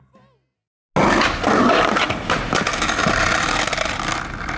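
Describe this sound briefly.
Skateboard on concrete.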